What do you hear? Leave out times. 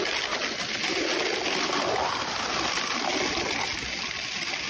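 Snowboard sliding down a packed-snow road: a steady rushing hiss with uneven low swells of wind buffeting the microphone.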